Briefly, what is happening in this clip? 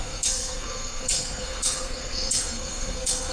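Forest insect chorus: a steady high-pitched drone with faint chirps underneath.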